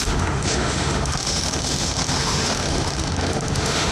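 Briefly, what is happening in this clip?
Shallow river water running past a wading angler.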